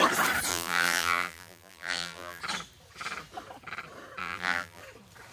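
Macaques giving harsh, noisy calls: a loud run of calls in the first second and a half, then shorter, fainter calls at intervals.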